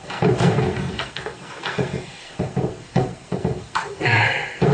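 Scattered small plastic clicks and knocks from hands gripping and tugging at the fittings on a water ionizer's plastic case, trying to pull them out.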